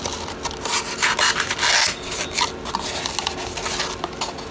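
Small corrugated cardboard box being folded by hand: cardboard rubbing and scraping as the flaps are creased and tucked in, with one sharp snap about two seconds in.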